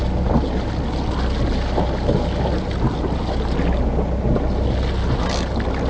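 Water splashing and sloshing beside a boat's hull where a hooked bluefin tuna thrashes at the surface, over wind on the microphone and a low steady rumble; a short, sharper splash about five and a half seconds in.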